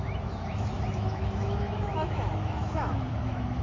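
Outdoor background: a steady low rumble with faint, distant voices and a few short high chirps.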